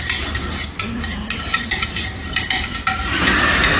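Hand wire whisk beating a runny egg, milk and oil mixture in a bowl, clicking and clinking against the bowl's sides in quick, irregular strokes. A soft rustling noise comes in near the end.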